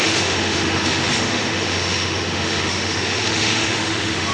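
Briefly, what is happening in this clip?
Diesel locomotives of a long BNSF intermodal stack train, their engines droning steadily as they work round a tight curve.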